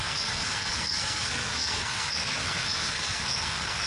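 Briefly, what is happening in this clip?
An insect chirping.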